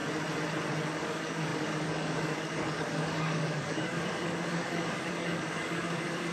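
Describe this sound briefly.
Electric countertop blender running steadily, its motor giving an even hum with a rushing whir as it blends a thick lemon mousse mixture of cream, condensed milk and lemon juice.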